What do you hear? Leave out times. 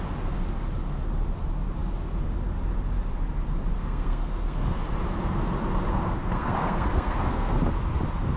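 Steady engine and tyre-on-road noise inside the cabin of an Audi A3 30 TFSI driving at road speed.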